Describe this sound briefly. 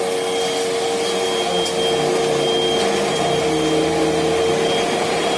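Hoover upright vacuum cleaner running steadily, its motor whine holding one pitch.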